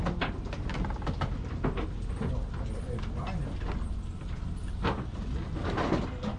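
A wooden boat's engine running with a steady low hum, with irregular knocks and rattles on top.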